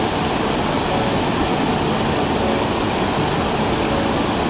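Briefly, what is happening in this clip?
Small waterfalls cascading over rocks into a whitewater stream: a steady rush of falling and churning water.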